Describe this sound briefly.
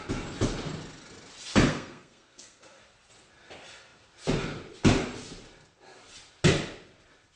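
Gloved punches landing on a Title wall-mounted heavy bag: about eight sharp thuds in short combinations, some in quick pairs.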